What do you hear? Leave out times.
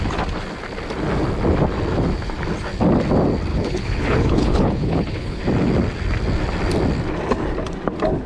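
Mountain bike riding down a dirt trail at speed: tyres rolling over dirt and leaf litter, the bike rattling over bumps, and wind buffeting the microphone.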